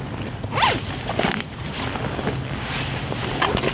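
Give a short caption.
Fabric rustling as a fleece jacket is pulled out and handled: a few short swishes and scrapes, over a steady low hum.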